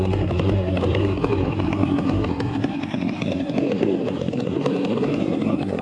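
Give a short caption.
Two-stroke chainsaw cutting into a large oak limb, running under load.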